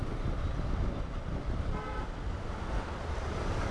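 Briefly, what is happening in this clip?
Motorcycle riding in city traffic.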